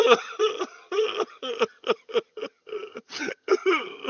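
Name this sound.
crying voice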